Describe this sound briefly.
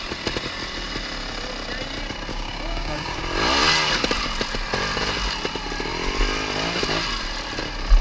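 Trials motorcycle engine running at low revs, with occasional rises in pitch as the throttle is worked on a steep rocky climb.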